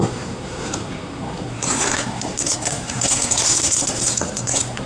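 Paper gift bag rustling and crinkling as a hand rummages inside it for an item, in a run of short crackles starting about two seconds in.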